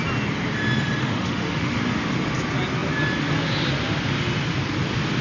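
Steady low outdoor background rumble, with a few faint, short high chirps.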